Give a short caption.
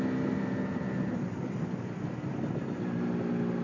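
Single-cylinder two-stroke engine of an MZ ETZ 250 motorcycle heard onboard while riding, with wind noise on the microphone.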